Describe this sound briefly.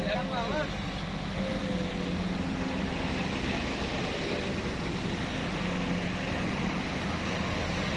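Flatbed crane truck's engine running steadily to power its loading crane.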